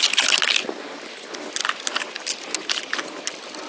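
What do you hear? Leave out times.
Rustling and crinkling as paper and gear are handled.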